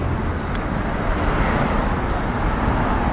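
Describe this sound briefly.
Road traffic heard from a moving bicycle: cars and vans driving along the street, a steady rumble of engines and tyres.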